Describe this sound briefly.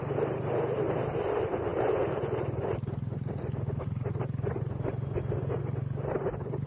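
Motorcycle engine running steadily under way, with wind rushing over the microphone.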